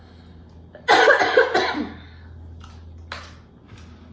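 A person coughs harshly once, about a second in, caught by the spicy seafood-boil seasoning. A faint click follows later.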